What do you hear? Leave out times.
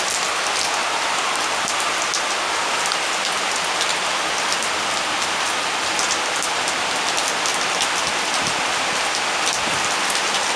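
Torrential cloudburst rain: a steady dense hiss, peppered with many sharp ticks of drops striking a nearby surface.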